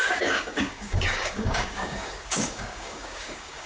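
A cough and a few short, scattered noises in a small room, with the sharpest sound about two and a half seconds in.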